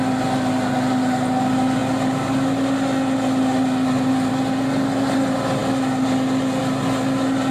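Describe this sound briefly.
Tractor under load driving a Fimaks MC10X tractor-mounted single-row forage harvester chopping standing corn for silage and blowing it into a trailer: a loud, steady mechanical drone with a strong even hum.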